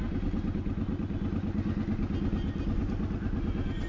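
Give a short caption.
Cruiser motorcycle engine running while riding through city traffic.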